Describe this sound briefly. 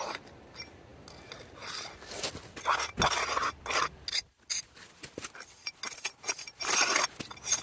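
Stiff push broom and a small pointing tool scraping over wet stone paving slabs, working sandy jointing compound into the joints in many irregular rasping strokes.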